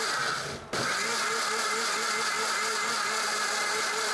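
Ajnur 1200-watt mixer grinder running with a full stainless-steel jar, a loud steady motor whine as it grinds the load to a paste. It slows and cuts out briefly just before a second in, then comes straight back up to speed.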